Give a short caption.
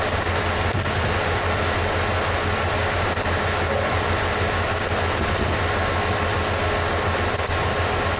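Scattered clicks of a computer mouse and keyboard, some single and some in quick pairs, over a steady hum and hiss.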